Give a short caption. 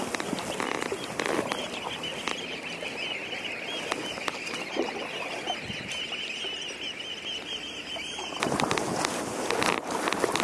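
Kayak paddling: water splashing and lapping against the hull.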